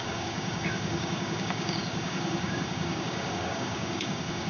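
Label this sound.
ambient noise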